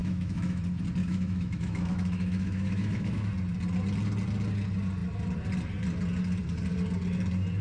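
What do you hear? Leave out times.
Ford Coyote 5.0 V8 of a Fox Body Mustang Coyote Stock drag car idling steadily, with a loud, even engine note.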